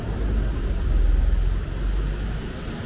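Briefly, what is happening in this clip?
Street traffic on a wet road.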